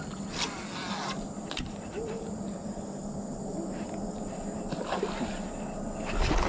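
Steady high-pitched insect chirring, crickets, with a few sharp clicks and a louder rustle near the end.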